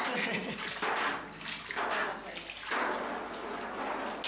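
Curd and whey sloshing in a copper cheese cauldron as the curd is broken up and stirred by hand, in sweeps about once a second.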